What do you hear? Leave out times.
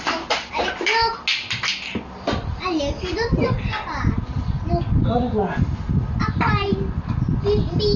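Young children's voices chattering.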